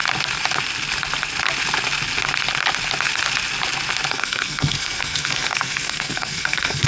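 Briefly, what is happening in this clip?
Light rain falling, with many sharp, irregular raindrop ticks close by.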